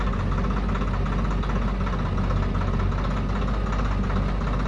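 Diesel engines running steadily, from a JCB 3DX backhoe loader at work beside a tractor trolley and the tractor idling, with no separate knocks standing out.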